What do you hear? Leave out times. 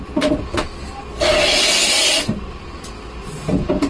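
Metal bench plane shaving the beech edge of a cupboard door.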